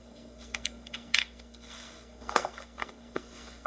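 Scattered light clicks and clinks of boiled cockles and their shells being handled in a steel colander and laid into plastic storage containers, with a plastic lid clicking near the end.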